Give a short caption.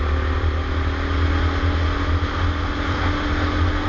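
Go-kart engine heard from on board at racing speed: its pitch climbs steadily through the straights and drops as the kart lifts off for corners, several times over, over a heavy low rumble.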